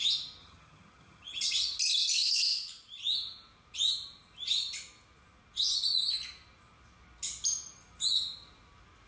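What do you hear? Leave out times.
Two peach-faced lovebirds chirping and calling.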